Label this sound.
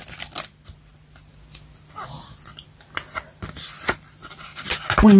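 foil wrapper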